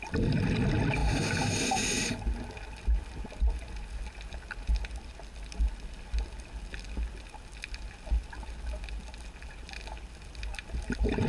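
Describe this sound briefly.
Scuba diver breathing through a regulator underwater: about five breaths, each a burst of hissing and bubbling exhaust gurgle, with quieter gaps between them.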